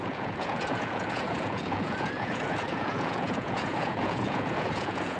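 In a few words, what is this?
horse hooves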